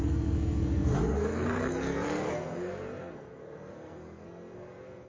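A car's engine running loud and close, then from about a second in revving hard as the car accelerates away, its rising engine note fading with distance.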